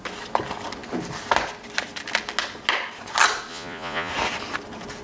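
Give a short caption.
Irregular handling noises: sharp clicks, taps and plastic rustles as a bag of plastic probe caps, a nylon holster and the plastic tester are handled.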